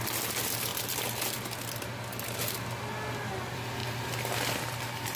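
Plastic noodle packaging crinkling as the bags are handled, for about two and a half seconds, with a shorter burst of crinkling or crackling near the end.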